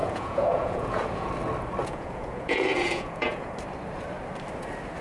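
A metal lid set down on a cooking pot: a short clatter about two and a half seconds in, followed by a lighter clink.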